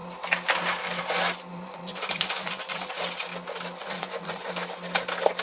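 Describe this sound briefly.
Irregular metallic clatter, knocks and scraping as the parts of a stripped-down portable air conditioner are handled and brushed.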